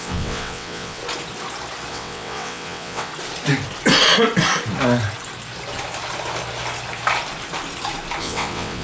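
A man coughing and clearing his throat in a harsh burst about three and a half seconds in, a reaction to the chili heat of the super-hot popcorn he is eating.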